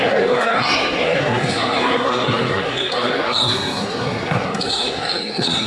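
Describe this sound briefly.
Basketball game in a gym: a ball bouncing on the hardwood floor, sneakers squeaking in short bursts as players cut and run, and players' voices and chatter, all echoing in the large hall.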